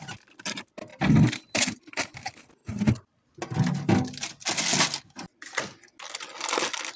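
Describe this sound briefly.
Packaging crinkling and plastic clattering as snack bars, food containers and a bag of frozen food are set into a refrigerator's plastic drawer, shelves and door bin. The sounds come in short bursts of rustling and knocks with brief silent gaps between them.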